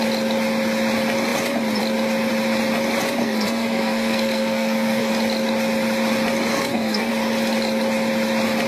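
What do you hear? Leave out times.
Crawler bulldozer's diesel engine running steadily under load as it pushes rock.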